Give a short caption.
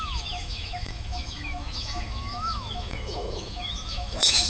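Golf club striking the ball on a tee shot.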